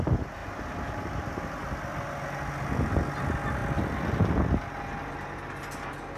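A vehicle engine running steadily, louder from about three to five seconds in, then easing off.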